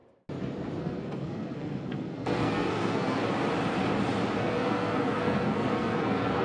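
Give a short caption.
A Sydney Trains electric train running past close by: a steady rumble of wheels on rail with a held motor hum.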